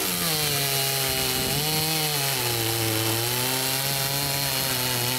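Makita EA5000P 50cc chainsaw with an 8TEN chain cutting through a stack of 4x4 lumber, heard faintly. The engine runs under load with a steady pitch that sags a little partway through as the cut deepens.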